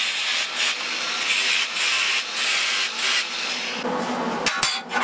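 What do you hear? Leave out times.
MIG welder laying a series of short tack welds on steel tube.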